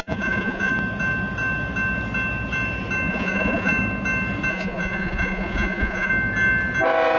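Railroad crossing bell ringing steadily at about three strikes a second as a freight train approaches. About six and a half seconds in, a diesel locomotive's air horn comes in loudly over the bell.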